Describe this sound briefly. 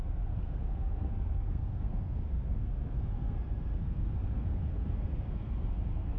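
Electric motor of a 72-volt electric bike whining under power.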